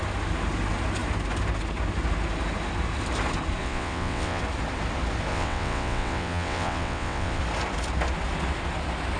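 Steady rumble and wash of a car driving on a wet road in rain, heard from inside the cabin.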